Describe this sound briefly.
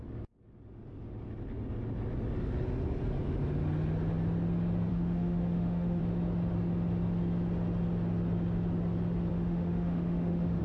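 Zenith STOL light aircraft's engine and propeller going to full power for takeoff.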